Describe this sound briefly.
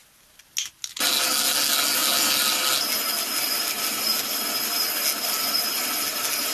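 Handheld rotary engraver running with a steady whine, grinding excess cured epoxy resin off a ring.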